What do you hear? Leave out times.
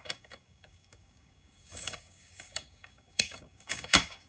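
Scissors snipping and craft tools being handled on a worktable: an irregular scatter of short, sharp clicks and taps.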